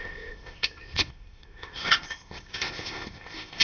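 Metal seat-belt buckles and small loose metal parts clinking as they are picked up and handled on a car seat: a handful of short, sharp clicks spread through the few seconds.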